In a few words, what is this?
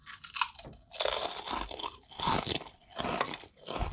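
potato chips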